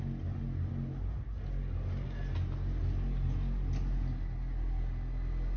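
An old bus's engine running steadily, with a deep, even rumble. There is a light click about three and a half seconds in, as a dashboard control is worked.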